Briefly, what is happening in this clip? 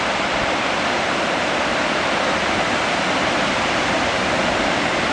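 Marmore Falls, a tall waterfall in full flow: a steady, even rushing of falling water that does not change.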